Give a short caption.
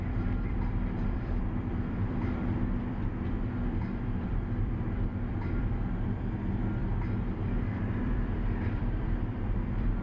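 In-cab sound of a JCB Fastrac 8310 tractor driving on a paved road: its diesel engine drones steadily under load at road speed, mixed with road and cab noise.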